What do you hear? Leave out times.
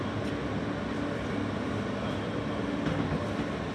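New York City subway train on the R line moving slowly along a station platform, heard from inside the car: a steady hum and rumble with a held low tone.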